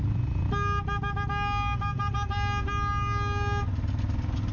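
A vehicle horn sounds on one steady note, pressed in a rapid string of short honks for about three seconds, starting under a second in. Underneath, the low, steady running of the Polaris Ranger Diesel UTV's engine.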